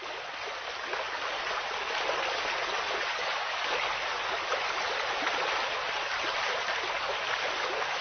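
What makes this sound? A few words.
rain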